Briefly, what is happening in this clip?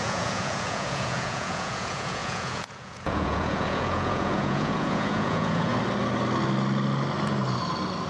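Diesel semi trucks on wet, slushy pavement.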